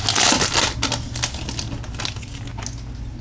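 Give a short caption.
Foil trading-card pack wrappers crinkling and tearing as packs are handled and ripped open, in scattered rustling bursts with a few sharp clicks.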